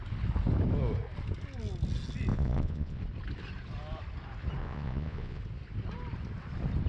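Wind buffeting the microphone in an uneven low rumble, mixed with sea and boat noise, with indistinct voices coming and going.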